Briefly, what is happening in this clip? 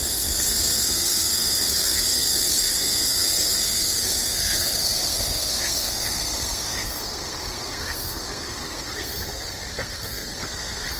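Summer insect chorus, a dense steady high buzz of cicadas, broken by a few scattered sharp clicks.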